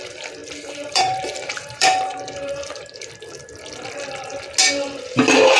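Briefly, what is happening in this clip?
A metal utensil knocking and clanking against metal cooking pots, a series of sharp clinks, several leaving a brief metallic ring.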